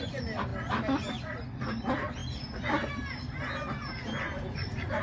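A flock of domestic ducks quacking, many short overlapping calls one after another, over a steady low hum.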